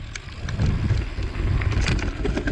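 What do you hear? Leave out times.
Mountain bike ride on a rocky dirt trail heard from a moving action camera: wind rumble on the microphone and tyres rolling over gravel, with scattered sharp clicks and rattles from the bike and stones.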